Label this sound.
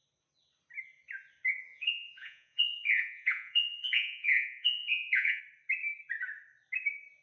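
bulbul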